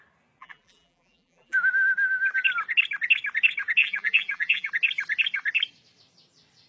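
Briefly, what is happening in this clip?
Yellow-vented bulbul singing loudly.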